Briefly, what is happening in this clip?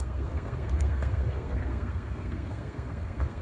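Footsteps crunching through dry fallen leaves, heard as scattered irregular crackles, over a steady low rumble.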